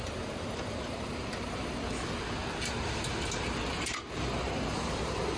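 Steady low rumble of truck engines, with a few light metal clicks and then a sharp clank about four seconds in as a container chassis twist-lock pin handle is lifted and pulled to unlock it.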